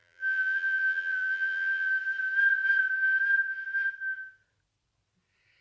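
A long whistled breath through pursed lips in the whistling Sitali pranayama: one steady high note held for about four seconds with an airy hiss of breath around it, then stopping.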